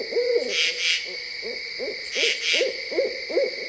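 A run of short owl hoots, coming quicker toward the end, over steady chirping of crickets.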